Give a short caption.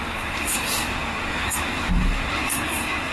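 Computer mouse clicks and keyboard keystrokes.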